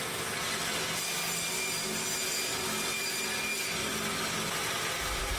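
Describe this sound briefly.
Steady machine noise with several held tones, unbroken throughout and swelling brighter a few times.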